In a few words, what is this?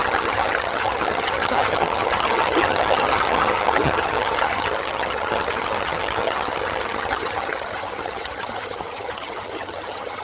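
pool waterfall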